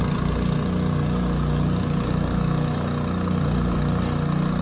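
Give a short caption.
Small gasoline engine of a pressure washer running steadily at a constant speed while the wand sprays, its low hum unbroken.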